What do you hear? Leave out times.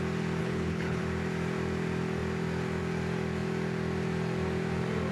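Motorboat engine running steadily under way.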